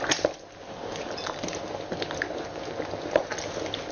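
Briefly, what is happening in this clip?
A stainless-steel pot of chicken curry with potatoes bubbling on the stove, stirred with a wooden spoon that knocks and scrapes against the pot in many small clicks.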